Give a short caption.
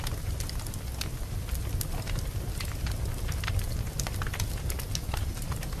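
Wood fire burning in a fireplace: irregular sharp crackles and pops from the burning logs over a steady low rumble of the flames.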